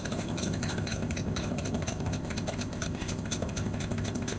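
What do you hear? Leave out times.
Wire whisk beating fast against a stainless steel bowl, a rapid unbroken run of metallic clicks and scrapes, as egg yolks and clarified butter are whisked into hollandaise. A steady low hum runs underneath.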